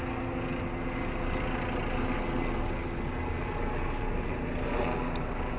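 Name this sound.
engine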